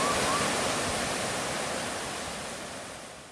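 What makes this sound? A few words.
river rapids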